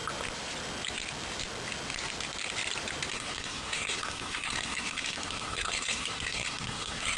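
Small irregular metallic clicks and scrapes as a Zippo lighter's insert is handled and the brass flint-spring screw is threaded back in.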